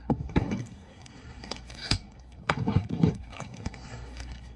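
Plastic action figure handled in both hands for a head swap: scattered clicks and knocks of plastic and joints, with one sharp click about two seconds in.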